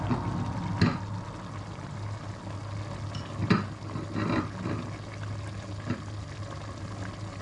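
Pork boiling in a stainless-steel pot of water, a steady bubbling hiss over a constant low hum, with a few sharp clicks of a utensil against the pot.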